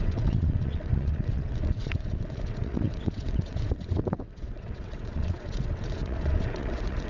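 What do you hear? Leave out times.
Wind buffeting the microphone of a camera travelling along a road, with rumble and rattling from the ride.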